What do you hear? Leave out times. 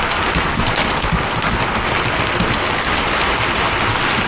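Steady rain with computer keyboard typing.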